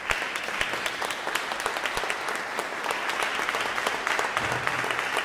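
Audience applauding, starting all at once and then holding steady.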